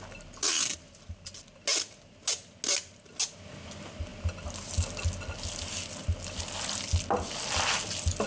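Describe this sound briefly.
Food being prepared in a glass mixing bowl.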